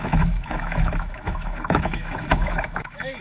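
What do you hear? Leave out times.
Water splashing and sloshing over a paddled kayak's bow and against the camera's waterproof housing, heard muffled, in uneven surges with a heavy low rumble.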